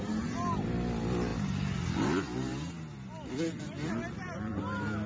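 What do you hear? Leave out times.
A run of short clips of dirt bike engines revving and running, rising and falling in pitch, mixed with people's voices and shouts.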